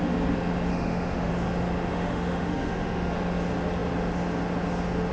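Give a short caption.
Steady mechanical hum with a constant low drone, the background noise of a workshop fan or similar machine, unchanging throughout.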